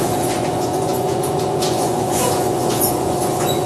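2007 New Flyer DE40LF diesel-electric hybrid bus, with a Cummins ISL diesel and Allison EP40 hybrid drive, running with a steady two-note electric drive whine over a low diesel rumble, with scattered light rattles and ticks.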